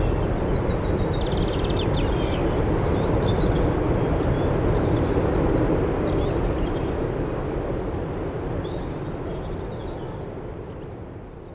Île Renote, Trégastel, France - Birds and distant Sea [Ile Renote ]
Des oiseaux et la mer entendu depuis l'autre versant de la presqu'île.
Birds and the sea heard from the other side of the peninsula.
April 2019.